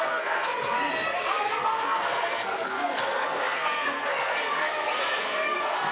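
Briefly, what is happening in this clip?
Crowd chatter echoing through a gymnasium during a basketball game, with a basketball being dribbled on the hardwood court.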